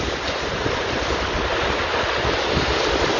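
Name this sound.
ocean waves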